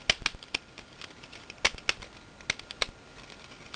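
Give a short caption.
Plastic prism segments of a Rubik's Twist (Rubik's Snake) puzzle being twisted rapidly through a solve: an irregular run of sharp clicks as the segments snap into position.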